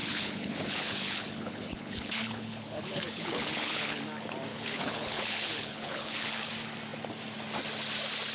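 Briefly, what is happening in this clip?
Engine of a small motorboat running steadily.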